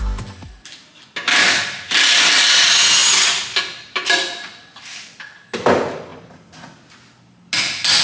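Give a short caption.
Teardown of a 4L60E automatic transmission on the bench.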